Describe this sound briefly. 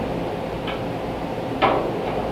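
Hand file rasping across the steel face of a Model T door latch, taking off its sharp edge, in two long runs of strokes.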